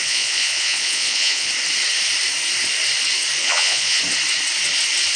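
Steady high chirring of night insects, with a couple of faint knocks from the kayak, about three and a half seconds in and again near the end.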